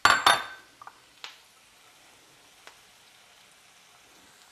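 Sliced mushrooms dropped into a stainless steel sauté pan of onions and peppers, with a couple of sharp ringing clinks about half a second in and a few lighter taps, then a faint steady sizzle of the vegetables frying over medium-low heat.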